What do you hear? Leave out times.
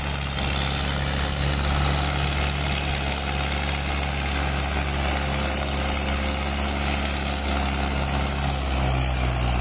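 Tractor diesel engine running steadily under heavy load while hauling two loaded sugarcane trailers. The note is deep and even.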